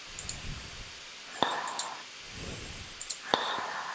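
Two faint computer mouse clicks, about two seconds apart, each followed by a brief soft rustle, against near-silent room tone.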